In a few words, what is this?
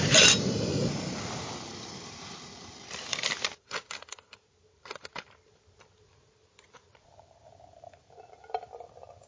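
camp stove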